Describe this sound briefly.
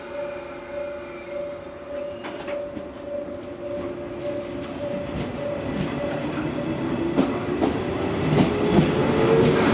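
A JR West 115 series electric train pulling away from a standstill.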